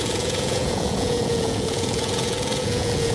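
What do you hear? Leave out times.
Mini bike's small engine running as the bike rides along. It steadies.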